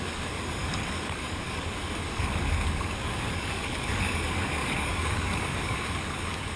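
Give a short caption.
Steady rush of shallow river rapids around a whitewater kayak, heard close to the water, with a few dull low thumps from paddling and the boat moving through the current.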